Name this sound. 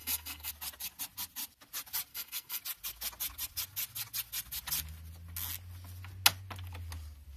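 ratchet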